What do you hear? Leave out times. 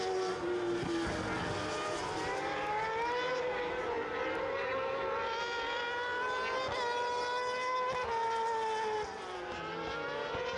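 Racing sidecar outfits' engines running hard through a bend, several at once. Their pitch rises and falls over and over with throttle and gear changes.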